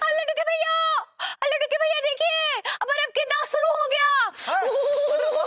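A high-pitched voice vocalising in short, arching syllables with brief breaks, without words the recogniser could catch, as if half-singing.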